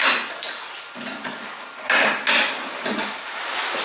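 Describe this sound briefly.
Hand work on a wooden rocking-chair rocker while a metal repair plate is fitted across its break: a run of scrapes, taps and clicks of a tool against wood and metal.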